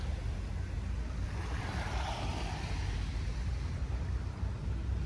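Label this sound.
waves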